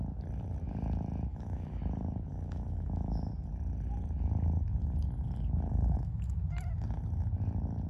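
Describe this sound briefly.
Kitten purring steadily and close up, a low continuous rumble.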